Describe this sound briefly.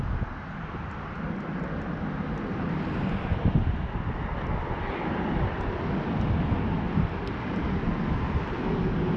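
Road traffic on the adjacent highway bridge: a steady rush of tyres and engines.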